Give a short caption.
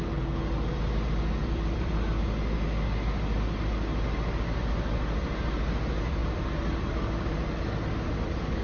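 Emergency vehicle siren on a city street.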